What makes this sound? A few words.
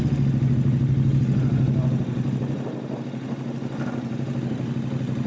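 motorcycle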